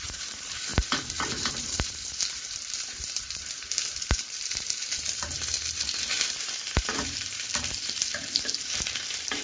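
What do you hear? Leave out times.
Sliced shallots, dried red chilli and curry leaves sizzling in a little hot oil in a small pan as a tempering is fried and stirred, with scattered sharp pops.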